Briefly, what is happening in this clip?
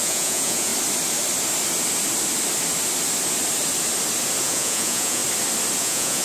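Waterfall pouring into a plunge pool: a loud, steady rushing hiss that does not change.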